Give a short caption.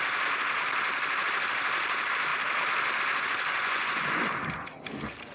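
Loud, steady, harsh noise without any clear pitch or beat, strongest in the upper-middle range.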